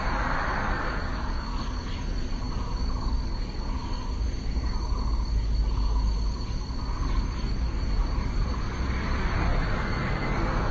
壽卡休憩亭, Daren Township, Taitung County - Bird and Traffic sound
Mountain road, Bird cry, Traffic sound
Binaural recordings, Sony PCM D100+ Soundman OKM II
Daren Township, Taitung County, Taiwan, 28 March 2018